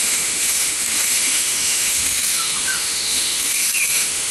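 Leafy weeds and taro plants rustling in a few short bursts as they are pushed aside by feet and hands, over a steady outdoor hiss.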